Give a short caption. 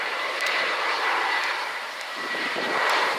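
Jetstar Airbus A320's twin IAE V2500 turbofans on final approach.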